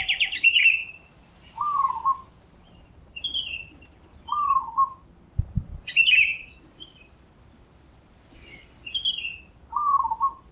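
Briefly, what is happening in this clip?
Zebra dove (perkutut) calling in the wild.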